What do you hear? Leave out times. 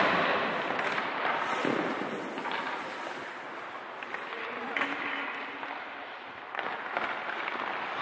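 Hockey skates scraping and carving on rink ice in repeated swells, with a few sharp cracks of pucks being shot or struck.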